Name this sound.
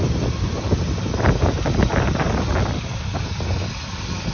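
truck engine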